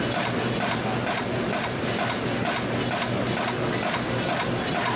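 Pneumatic cutter head on a servo-driven dual belt tractor feed shearing thin metal strip into blanks, a sharp clack about twice a second over a steady machine hum.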